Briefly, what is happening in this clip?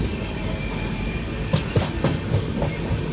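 Intercity express passenger train running at speed, heard from the coach: a steady rumble of the wheels on the rails with sharp clicks and clatter.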